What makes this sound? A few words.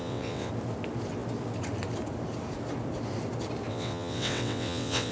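hand tools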